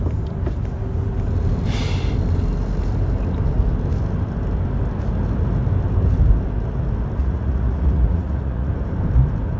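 Car cabin road and engine noise: a steady low rumble of tyres and engine as the car speeds up to about 60 km/h, with a brief hiss about two seconds in.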